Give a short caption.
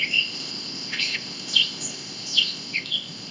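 Outdoor nature ambience: a steady high insect trill with many short bird chirps scattered throughout.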